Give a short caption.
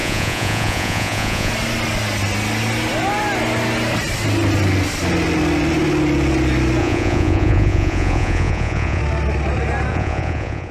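Diesel tractor engines working hard in a tug-of-war between two hitched tractors, the red tractor's rear wheels spinning; the engine note holds steady.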